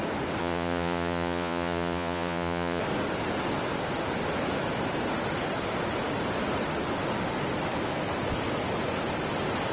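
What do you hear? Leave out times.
Whitewater of a mountain river rushing over rocks: a steady, loud rushing noise that does not let up.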